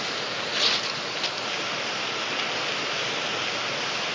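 Steady, even din of textile mill machinery running, with a brief sharper rustle about a second in.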